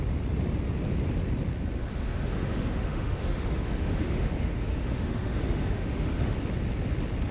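Heavy wind rushing over the microphone of a Yamaha NMAX scooter held at full throttle on a top-speed run, with a faint steady whine from the engine under the wind; the new engine is being broken in hard.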